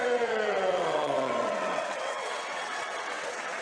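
A ring announcer's long, drawn-out call over the PA, one held note sliding slowly down in pitch and ending a little under two seconds in. A cheering crowd carries on under and after it.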